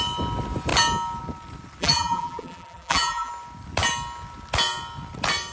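Rifle shots at a steady pace of about one a second, eight in all, each followed at once by the ringing ping of a hit steel target.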